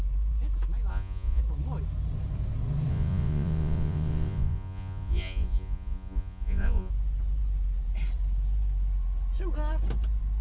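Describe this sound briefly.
A 1974 Dodge Challenger's engine running, heard from inside the cabin as a steady deep rumble.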